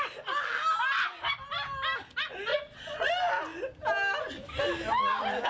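A group of people laughing hard together, several voices overlapping, the laughs rising and falling in pitch.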